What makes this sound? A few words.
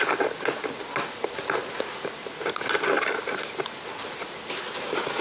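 plastic toy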